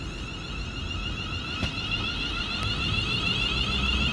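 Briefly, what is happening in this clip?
Class 380 electric multiple unit moving past at close range: its traction motors give a steady high whine over a rumble of wheels on rail, growing louder as the train draws alongside.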